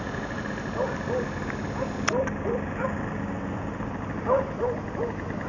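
Distant animal calls: short calls, mostly in pairs, repeating every second or so over a faint background, with a sharp click about two seconds in and another at the end.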